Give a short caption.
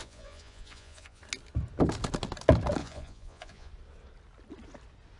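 Water sloshing, splashing and dripping around a small boat pushed along with a wooden pole.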